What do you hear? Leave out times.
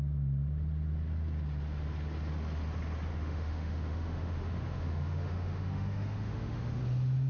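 Car engine running at low speed, heard from inside the cabin.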